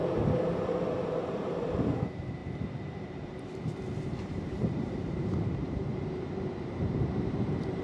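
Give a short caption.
ÖBB Railjet push-pull train passing and drawing away: wheels rolling on the rails and the whine of its Siemens Taurus electric locomotive's traction equipment.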